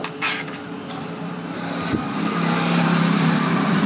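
Light clicks and knocks as the induction cooker's plastic control panel is handled. A low steady motor hum fades in about halfway through and grows louder.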